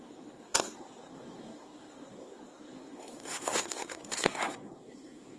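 Small metal measuring tool handled against a cylinder head: one sharp click, then a second and a half later a burst of scraping and rattling with another sharp click in it.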